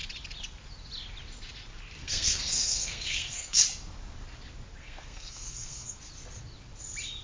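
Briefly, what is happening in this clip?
Sparrows chirping: short high chirps come on and off.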